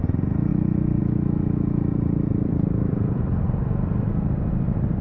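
Motor vehicle engine running with a steady hum that fades away about three seconds in, over a constant low rumble.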